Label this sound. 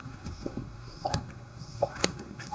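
dog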